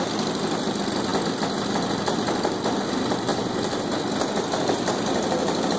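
Small weeder engine converted for an RC plane, running steadily while it turns an 18-inch propeller.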